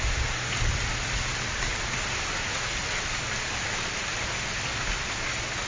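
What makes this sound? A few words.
ambient noise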